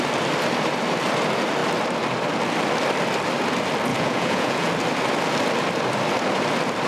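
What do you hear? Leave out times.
Heavy rain pouring down steadily in a thunderstorm, a dense even hiss with no pauses.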